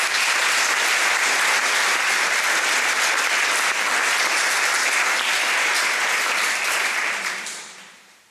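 Audience applauding, a steady, dense clapping that begins abruptly, holds for about eight seconds and then dies away.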